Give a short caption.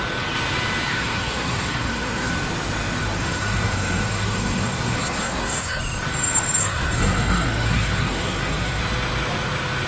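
H0-scale model trams running on a layout: a steady running noise with faint steady whining tones.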